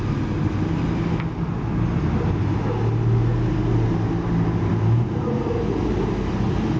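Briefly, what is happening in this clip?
Engine of a Ford F550 Super Duty fire truck running at idle, a steady rumble mixed with street traffic noise.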